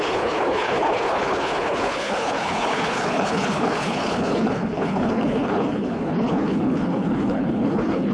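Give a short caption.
An F-16V fighter's jet engine on a low approach.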